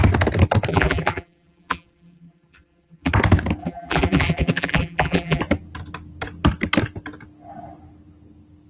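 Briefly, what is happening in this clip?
Typing on a computer keyboard: quick runs of key clicks in bursts.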